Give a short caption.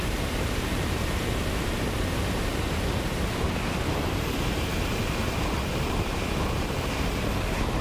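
Air rushing steadily over the onboard camera of a radio-controlled model plane in flight, with a thin, high motor whine on top.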